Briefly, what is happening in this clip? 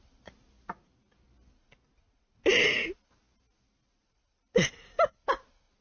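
A man laughing in short bursts.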